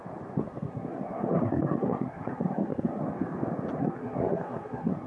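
Avro Vulcan's four turbojet engines heard at a distance: a rough, crackling jet rumble that swells about one and a half seconds in, then eases.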